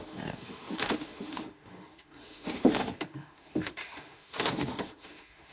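Handling sounds of hands working a wire through a rubber grommet on a car's tailgate: irregular rubbing and rustling with a few sharp clicks and knocks.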